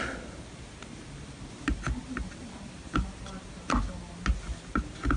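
Irregular light plastic clicks and taps as hard plastic anime figures are handled and knocked together during assembly, the loudest knock near the middle.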